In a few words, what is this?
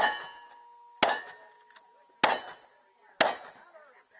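gunshots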